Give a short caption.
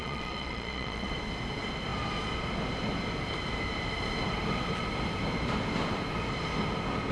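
Tobu Railway limited express Ryōmō crossing the steel Sumida River railway bridge. Steel wheels squeal in a cluster of high steady tones that grow louder.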